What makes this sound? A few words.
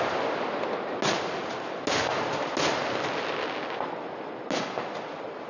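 fireworks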